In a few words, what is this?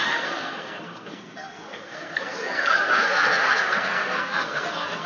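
audience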